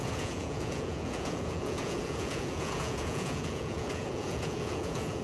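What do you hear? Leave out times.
Express passenger train running over a steel truss railway bridge: a continuous loud rumble and clatter of wheels on the rails, with quick clicks over the rail joints.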